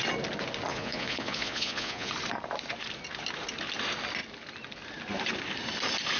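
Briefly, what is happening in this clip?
Steady rain hiss with a few sharp metallic clicks and knocks as a drum-type parking brake shoe and its fittings are handled.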